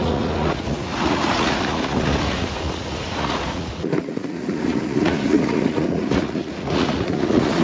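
Wind rushing over an action camera's microphone together with a snowboard sliding and scraping over groomed snow as the rider moves down the slope.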